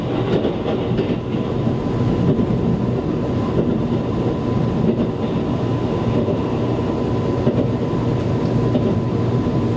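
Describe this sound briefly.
Cabin running noise of a JR Kyushu 787-series electric express train at speed: a steady rumble with scattered light clicks from the wheels on the track.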